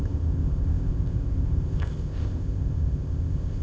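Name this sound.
pickup truck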